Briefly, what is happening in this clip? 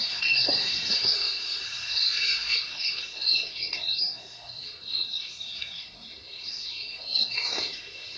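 Birds chirping and singing.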